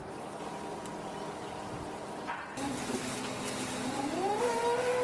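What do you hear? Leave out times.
Steady low mechanical hum.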